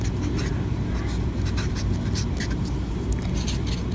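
Felt-tip marker writing on paper: a run of short, faint scratching strokes as letters are drawn.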